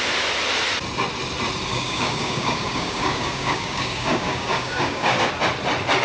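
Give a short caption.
Steam locomotive working hard.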